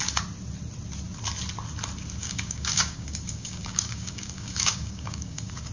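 Plastic toy packaging crinkling and crackling as it is handled, with scattered small clicks, over a steady low hum.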